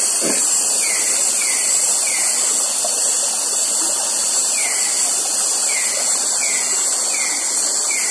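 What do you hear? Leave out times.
Tropical night insect chorus: a steady shrill high hum.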